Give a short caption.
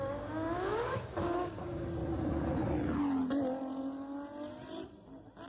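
Hill-climb race car accelerating hard toward the listener, its engine pitch climbing through several gears with a sudden drop at each upshift.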